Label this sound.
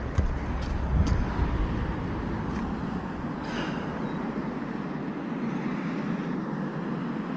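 traffic noise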